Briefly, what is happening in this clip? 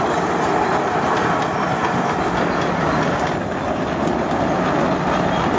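A 7.25-inch gauge miniature Bagnall 0-4-0ST saddle-tank steam locomotive running along the track hauling two hopper wagons; a steady, fairly loud running noise throughout.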